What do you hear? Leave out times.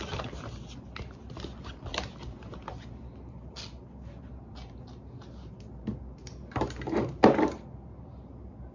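Makeup items being handled: short scrapes, rustles and small clicks.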